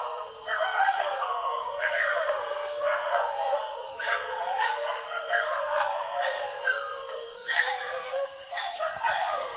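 Many animals calling at night, overlapping rising and falling calls that start and stop irregularly, over a steady, evenly pulsing high insect trill.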